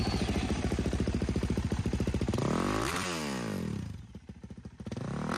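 Dirt bike engine revved by hand on its stand: it runs high for a couple of seconds, then a sharp rev rises and falls back, and a second quick blip comes near the end.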